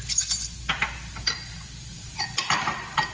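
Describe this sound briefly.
A few light clicks and clinks of small kitchen containers being handled beside a skillet of sauce, over a low steady hum.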